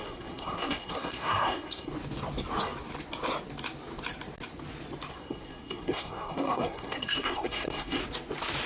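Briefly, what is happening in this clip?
Close-miked eating sounds: irregular chewing, slurping and sucking.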